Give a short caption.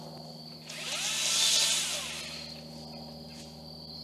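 An engine running steadily at idle.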